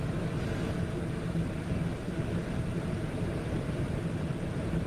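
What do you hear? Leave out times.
Cockpit noise of a Cessna Citation XLS business jet on final approach: a steady drone of airflow and engines with a low hum under it, unchanging in level.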